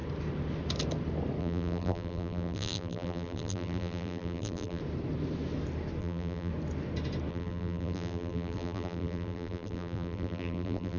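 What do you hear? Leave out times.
Steady low hum of a party boat's engine.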